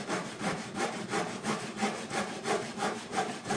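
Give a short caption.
Little Buck 15-inch buck saw with a Swedish steel blade cutting through a maple log about 5.5 inches thick, in steady back-and-forth strokes with an even rhythm.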